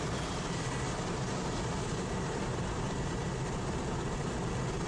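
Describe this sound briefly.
Steady road and engine noise of a car driving along a highway, holding at an even level throughout.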